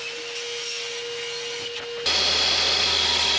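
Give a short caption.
A small power saw motor spins up to a steady hum.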